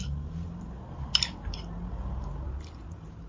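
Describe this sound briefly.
Light, sharp clicks, about eight at irregular intervals, from placing jelly cubes by hand and spoon onto a creamy fruit dessert in a cut-glass bowl.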